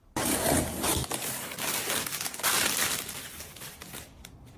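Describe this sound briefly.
Plastic packaging crinkling and rustling in long stretches as packs of sanitary pads are handled and stacked into a drawer.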